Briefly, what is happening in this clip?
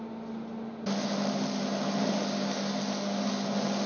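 MIG welder arc crackling and spitting as steel is welded, in two runs.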